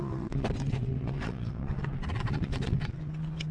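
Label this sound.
helicopter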